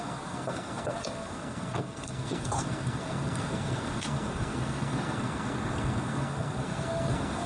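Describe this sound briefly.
Wooden rolling pin knocking on a countertop as bread dough is rolled out.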